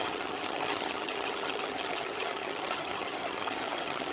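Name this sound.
boiling pot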